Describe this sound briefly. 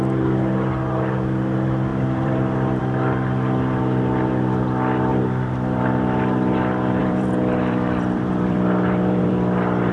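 High-wing single-engine propeller light aircraft flying overhead.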